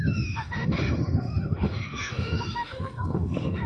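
Young children's high-pitched voices calling out while playing in shallow sea water, over a steady low rush of wind and water.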